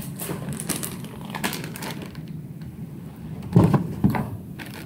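Clear plastic bag of dog treats crinkling faintly as a hand handles it, with one sharper knock about three-quarters of the way through.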